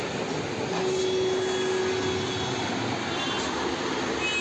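Steady low background rumble with a faint hum in the middle and a single click about a second in.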